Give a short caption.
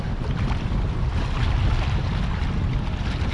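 Wind buffeting the microphone, a steady low rumble with no speech.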